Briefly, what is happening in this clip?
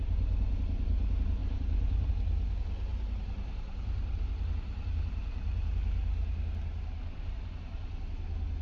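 Honda NC750X's parallel-twin engine idling steadily.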